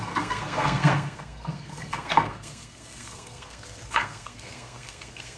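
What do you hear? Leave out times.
Liquid splashing and pouring in several short bursts.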